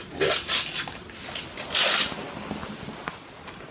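Foil Panini sticker packet being torn open and its stickers handled: short crinkly rustles, with the loudest rip about two seconds in, and a single sharp click a little after three seconds.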